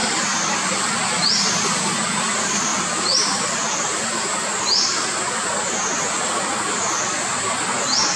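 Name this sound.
insects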